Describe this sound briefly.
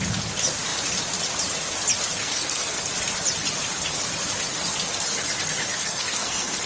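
Steady rain, a dense patter of drops with many sharp individual drips hitting a surface.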